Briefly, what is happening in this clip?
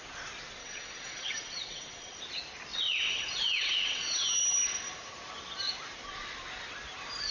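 Songbirds singing.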